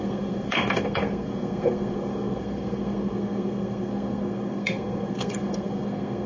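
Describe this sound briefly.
Measuring cup and spoon clinking and knocking against a metal saucepan and a glass bottle while chai concentrate is measured out and tipped into the pan: a handful of short sharp clinks.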